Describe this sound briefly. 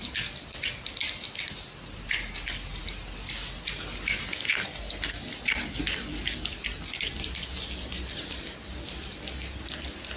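A cat chewing small pieces of soft food from a plate.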